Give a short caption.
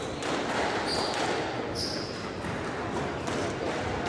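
Squash rally.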